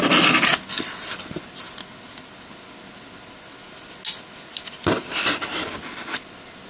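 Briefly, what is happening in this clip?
Lone Wolf T2 folding knife being handled.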